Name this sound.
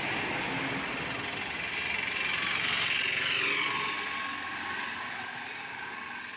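bus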